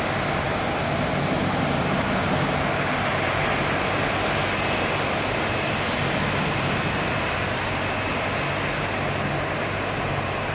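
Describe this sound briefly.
Boeing 787-8 airliner's jet engines running steadily: a continuous rushing noise with a low hum underneath.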